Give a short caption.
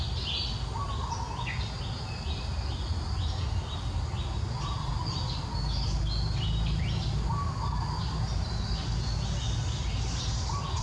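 Outdoor ambience of birds chirping.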